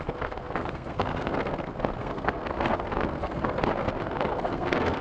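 Historic train running, heard from an open carriage window, with wind buffeting the microphone.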